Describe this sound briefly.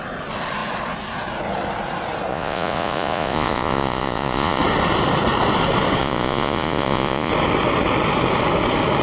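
Handheld butane canister blowtorch burning with a steady hissing roar as its flame singes the hair off a cow's head.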